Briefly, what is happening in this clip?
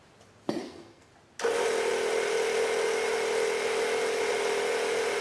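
Portable electric tire inflator running steadily, pumping air through its hose into a wheelbarrow tire's inner tube, with a steady hum over the pump noise.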